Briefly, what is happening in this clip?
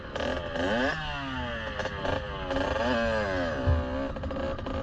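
Kawasaki KX65's small two-stroke single-cylinder engine running at low revs.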